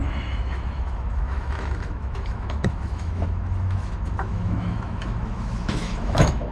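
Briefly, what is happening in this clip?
Plastic intake manifold of a 5.3 L V8 being lifted off and handled, giving scattered knocks, clicks and creaks of plastic against the engine.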